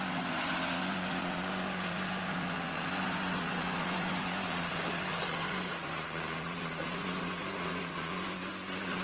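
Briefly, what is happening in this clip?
Engine of a lifted Jeep Cherokee off-road build on oversized mud tyres, held at steady revs as it drives through icy water and mud, with a rushing wash of water and tyres.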